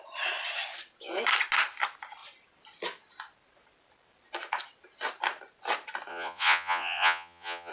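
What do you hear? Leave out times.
A hand screwdriver turning Phillips-head screws into a chair's metal mounting brackets, as screws are tightened down. It makes irregular short clicks, clinks and rattles of metal on metal, with a few brief scraping rustles.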